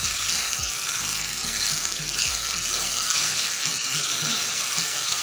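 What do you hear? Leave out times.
Sliced capsicum, onion and garlic sizzling steadily in hot oil in a nonstick frying pan as a silicone spatula stirs them.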